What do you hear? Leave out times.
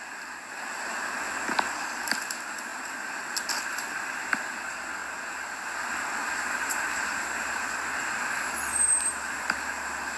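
Steady outdoor background noise with a faint high steady tone and a few brief clicks scattered through it.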